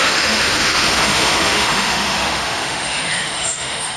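A MAN turntable-ladder fire truck's diesel engine and tyres passing close by, loudest at first and fading as it drives away.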